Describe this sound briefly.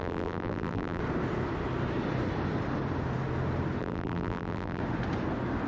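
Road traffic on a city street: cars passing with a steady rumble of engines and tyres.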